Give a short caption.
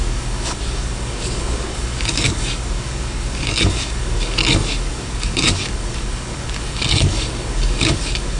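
Felting needle stabbing into a wool ball over a foam pad.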